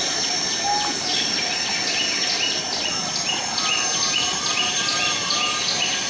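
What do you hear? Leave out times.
Outdoor ambience: a steady high-pitched insect drone throughout, with bird chirps coming in short trills now and then.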